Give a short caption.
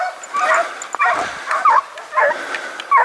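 A pack of hare hounds in full cry on the trail of a hare: many overlapping barks and yelps in quick, unbroken succession.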